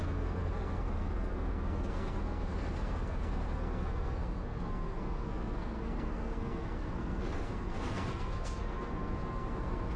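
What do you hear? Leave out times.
Leyland Leopard bus's 11.1-litre Leyland 680 diesel engine running on the road.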